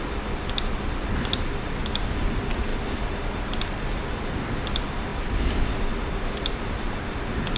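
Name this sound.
computer mouse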